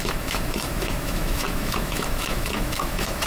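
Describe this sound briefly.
A deck of tarot cards being shuffled in the hands: a quick, irregular run of light card clicks and flicks.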